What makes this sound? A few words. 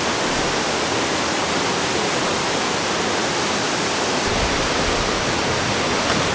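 stream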